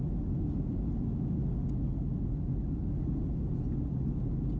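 Steady low rumble inside the cabin of a Boeing 737-800 airliner, its CFM56-7B jet engines and airflow heard from a window seat.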